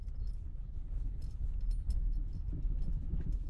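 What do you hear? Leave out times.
Road noise inside a car on a rough, potholed gravel track: a steady low rumble of engine and tyres with scattered clicks and rattles.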